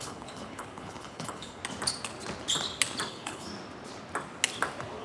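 Table tennis rally: the celluloid-type ball clicking off rubber-faced rackets and bouncing on the table, a string of faint, sharp clicks roughly every half second.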